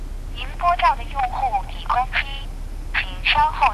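Recorded telephone network announcement heard through a mobile phone's earpiece, a thin voice in several short phrases ending with "请稍后再拨" (please dial again later): the number being called cannot be reached.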